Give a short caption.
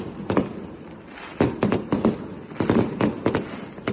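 Aerial fireworks display: shells bursting overhead in quick succession as a dense string of bangs.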